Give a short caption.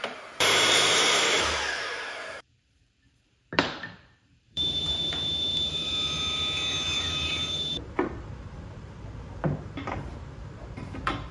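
Woodworking power tools in a string of short cuts: a combination woodworking machine's motor running steadily with a high whine.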